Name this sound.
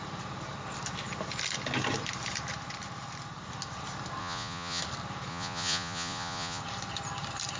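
seasoning sachet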